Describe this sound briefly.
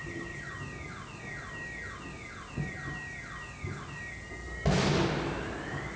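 A car alarm sounding with a steady high tone and a rapid series of falling whoops, while two loud firework bangs go off.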